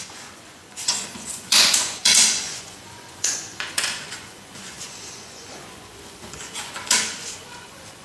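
A sheet of paper being folded and creased by hand, with sharp crackles at irregular moments, about seven of them, the loudest near the start and around one and a half seconds in.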